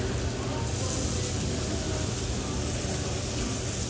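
Steady drone of a teppanyaki griddle's exhaust ventilation, with an even hiss of food sizzling on the hot flat-top.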